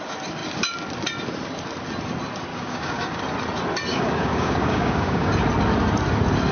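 Egg omelette sizzling in oil on a flat griddle, with a metal spatula clinking against the griddle twice about half a second in and once more around three and a half seconds in.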